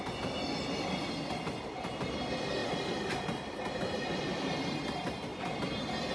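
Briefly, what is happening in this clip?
Freight train's container flatcars rolling past over a level crossing: steady wheel rumble and clatter with a high ringing squeal.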